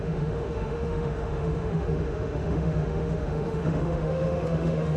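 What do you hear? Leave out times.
Forestry mulcher on a compact loader running steadily while grinding brush, heard from inside the cab.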